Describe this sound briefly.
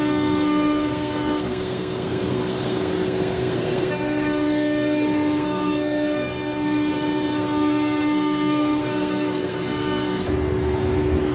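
CNC router spindle running at speed with a steady high whine, its cutter milling a hardwood block with a rough cutting rasp.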